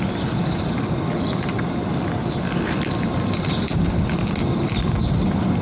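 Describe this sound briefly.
A cat chewing and crunching food from a dish: a scatter of faint, sharp crunches over a low steady background rumble.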